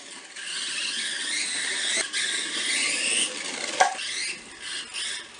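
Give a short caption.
Micro RC car's small electric motor and gears whining.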